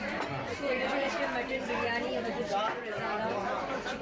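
Several people talking at once in a busy restaurant dining room: overlapping conversation with no single clear voice.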